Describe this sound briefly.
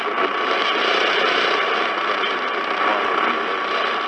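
AM radio static from an Eton receiver tuned to 1110 kHz: a steady crackling hiss, with no programme audio coming through.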